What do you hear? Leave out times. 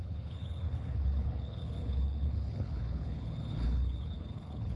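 Leopard tank driving past on its tracks.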